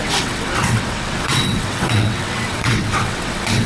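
Butcher's cleaver chopping goat meat on a wooden chopping block: five sharp chops, the first lighter, each well under a second apart.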